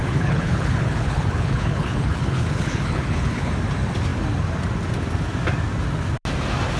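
Outdoor street ambience: a steady low rumble of passing traffic and market background, broken twice by a very brief dropout.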